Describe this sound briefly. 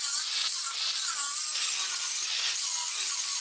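Angle grinder with a metal cut-off wheel cutting a lengthwise slot in a metal pipe. It starts as a steady motor whine under a grinding hiss.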